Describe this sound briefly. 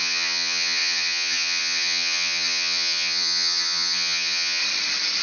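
Handheld plasma cutter cutting steel plate: a steady, unbroken hiss with a faint steady low hum underneath.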